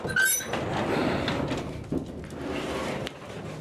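Metal up-and-over garage door being opened: a short squeak about half a second in, then a long run of scraping noise as the panel swings up, with a sharp click a little after three seconds.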